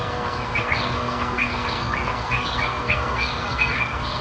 Grugapark, Virchowstr. 167 a, Essen, Deutschland - essen, gruga park, bird free fly areal
Im Gruga Park in der Vogelfreiflug Anlage. Die Klänge der Vogelstimmen.
Inside the Gruga Park in an areal where birds are caged but are enabled to fly around. The sound of the bird voices.
Projekt - Stadtklang//: Hörorte - topographic field recordings and social ambiences
Essen, Germany, 8 April 2014, 15:00